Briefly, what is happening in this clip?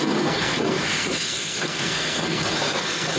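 Flagg Coal #75 saddle-tank steam locomotive moving off slowly, with steam hissing from its cylinders and slow exhaust chuffs.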